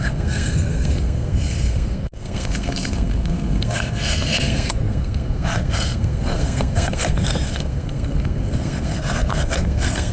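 Kitchen knife slicing raw carrot into sticks on a wooden cutting board: soft crunching cuts, with sharp taps of the blade on the board at irregular intervals.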